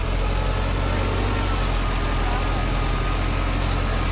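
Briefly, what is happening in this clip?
Sonalika DI 750 III tractor's diesel engine running steadily under heavy load, hauling a fully loaded trolley up a steep climb.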